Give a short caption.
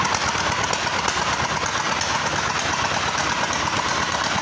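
Jiang Dong D33 horizontal single-cylinder diesel engine running with a fast, loud firing chatter.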